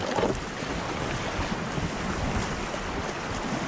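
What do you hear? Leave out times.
Rushing river water around a packraft in rapids, an even hiss, with wind rumbling on the microphone.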